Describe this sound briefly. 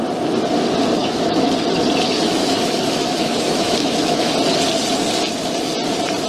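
High-powered gas wok burners running steadily, with water pouring from a tap into a stockpot and food sizzling in a carbon-steel wok.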